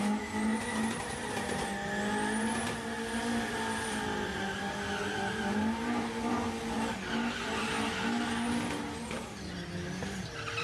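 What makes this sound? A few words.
car burnout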